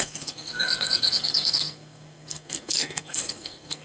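A small bird twittering briefly in a quick run of high chirps, after a couple of sharp clicks at the start. Scattered faint clicks and a brief rustle follow.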